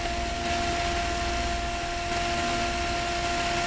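Bedini pulse motor running steadily, giving an even hum with a couple of held tones over a faint hiss.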